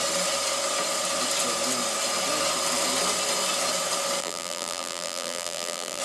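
Horizontal metal-cutting band saw running with its blade partway through a metal bar held in the vise: a steady, even running sound with a constant whine.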